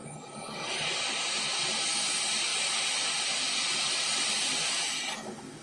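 Hot air rework station blowing a steady hiss of air while soldering a replacement monolithic power-stage driver chip onto a laptop motherboard. The hiss swells in about a second in and drops away near the end.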